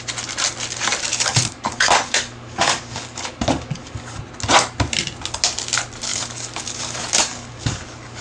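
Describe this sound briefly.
Foil-wrapped Bowman Chrome baseball card packs being handled and torn open.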